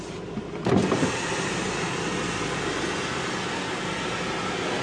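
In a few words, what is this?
car wash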